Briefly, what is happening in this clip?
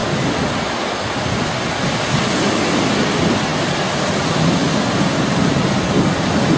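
Ocean surf breaking and washing in steadily, with wind buffeting the microphone in gusts.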